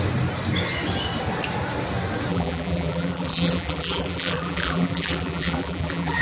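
Crisp fuchka (pani puri) shells crunching, about a dozen sharp irregular cracks starting about three and a half seconds in, close to the microphone.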